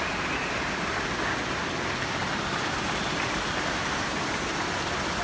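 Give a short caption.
Applause from many people at once, blending into a steady, even patter with no single claps standing out.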